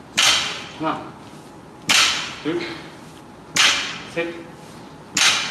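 Loaded barbell with iron plates set down hard on the rubber gym floor at the bottom of each deadlift rep, four sharp clanks with a short ring, about one every second and a half.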